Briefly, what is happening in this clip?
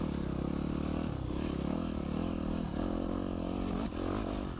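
Yamaha YZ250F four-stroke single-cylinder dirt bike engine running under way.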